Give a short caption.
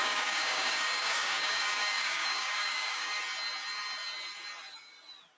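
JCPenney handheld hair dryer blowing on a wet watercolor painting to dry it, a steady rush of air with a high motor whine.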